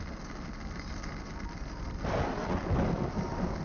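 Steady rain and road noise heard from inside a moving car, then about two seconds in a sudden close thunderclap: a sharp crack that turns into a deep rumble, loudest about a second later and fading.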